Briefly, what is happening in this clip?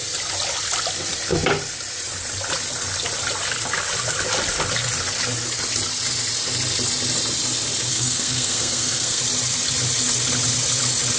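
Kitchen faucet running water steadily into the sink, growing slowly louder as it fills, while the freshly snaked drain is tested.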